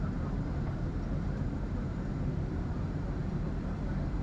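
Steady low rumble of an airport apron shuttle bus's engine, heard from inside the bus cabin through the glass, with no changes in pitch or level.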